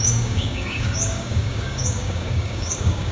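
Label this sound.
bird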